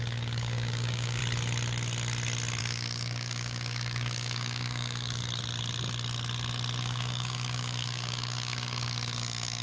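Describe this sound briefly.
Engine of a homemade tracked soil carrier running steadily as it drives up loaded.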